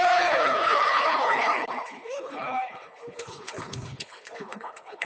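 Spectators shouting and cheering at a youth indoor football match. Several high voices overlap loudly for about two seconds and then die away, followed by a run of sharp claps in the hall.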